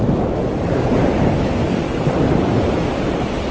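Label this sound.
ocean waves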